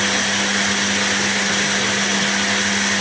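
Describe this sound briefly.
Canister vacuum cleaner left running steadily: an even rush of air over a constant low motor hum.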